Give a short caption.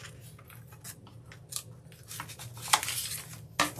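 Scissors snipping through a thin rub-on transfer sheet and its silicone backing paper.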